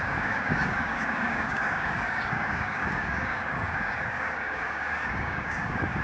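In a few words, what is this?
geese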